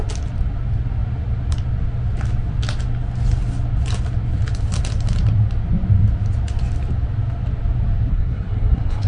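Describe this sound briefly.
Clear plastic wrappers and amenity packets crinkling and rustling as they are handled, in many short, uneven crackles. A steady low rumble of the sleeper train running lies underneath.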